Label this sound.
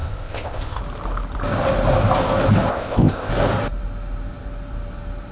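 vacuum cleaner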